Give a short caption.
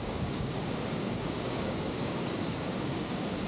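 Steady roar of the Horseshoe Falls, Niagara's water pouring over the brink, with wind buffeting the microphone.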